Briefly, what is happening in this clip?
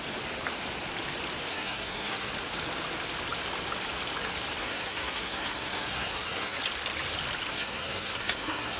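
Steady rushing of falling water, an even hiss, with a few light clicks scattered through it.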